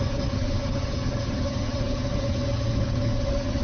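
Steady background hiss with a low hum and a few faint steady tones, the room and microphone noise of a voice-over recording between spoken lines. No other sound.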